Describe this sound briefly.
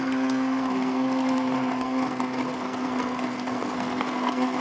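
Electric blender motor running steadily at full speed with a continuous hum. It is whirling a mango milkshake of mango, milk and ice into a vortex in the jug.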